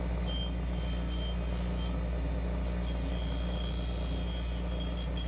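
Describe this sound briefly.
Bench grinder running with a steady electric motor hum while an aluminium plate is held against its spinning wheel, giving a harsh scraping noise as the metal is ground down.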